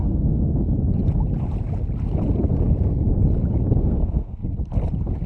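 Wind rumbling on the microphone over water sloshing around a large wels catfish being released in the shallows; the rumble eases about four and a half seconds in, leaving light splashing.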